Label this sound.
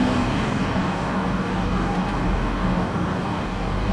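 car engine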